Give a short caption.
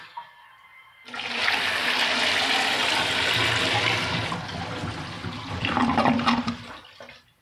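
A clear see-through plastic toilet is flushed with a sock in the bowl. A few knocks come first.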